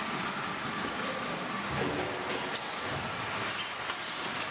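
A running vacuum brick packaging machine for rice: a steady mechanical noise with frequent short clicks and clatter.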